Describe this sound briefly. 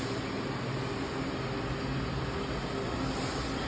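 Metro subway train standing at a platform with its doors open: a steady low hum from the train.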